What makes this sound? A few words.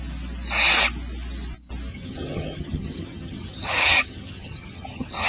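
barn owl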